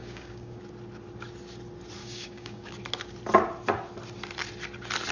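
Oracle cards being slid together after a riffle shuffle with faint rubbing, then the deck squared up with two sharp taps on the table about three and a half seconds in. A faint steady hum lies underneath.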